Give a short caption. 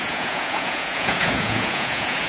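Mountain stream pouring down a natural rock water slide into a pool, a steady rush of falling water.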